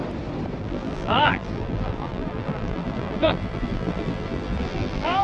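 Strong inflow wind blowing into a supercell buffets the microphone with a steady, dense low rush; the speaker puts its speed at about 50 to 60 miles an hour, severe-level gusts. Three short vocal sounds break through, the loudest about a second in.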